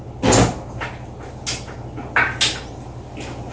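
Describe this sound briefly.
Irregular knocks and bumps as things are handled on top of a wooden wardrobe.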